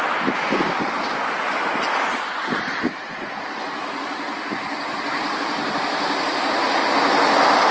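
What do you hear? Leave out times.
Road traffic passing at speed.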